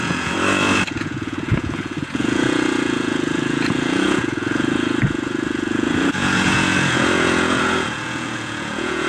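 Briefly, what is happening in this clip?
Dirt bike engine heard from on the bike, revving up and down with the throttle on a rough dirt trail, with clatter and knocks from the bike over bumps.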